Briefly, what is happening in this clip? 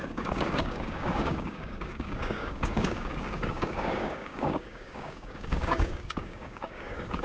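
Mountain bike descending a rough downhill trail: tyres running over dirt and rocks, with frequent irregular clunks and rattles as the bike hits bumps.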